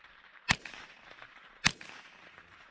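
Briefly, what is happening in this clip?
Rifle shots.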